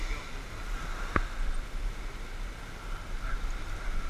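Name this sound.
wind and surf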